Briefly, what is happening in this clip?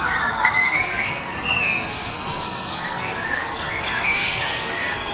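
Small birds chirping and whistling in short, gliding notes over a steady outdoor background hiss.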